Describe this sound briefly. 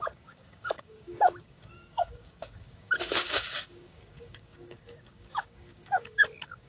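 Grey francolin dust-bathing in loose dry soil: a scatter of soft ticks and patter of flicked dirt, with three louder rustling rushes as it scuffles and throws dust over itself.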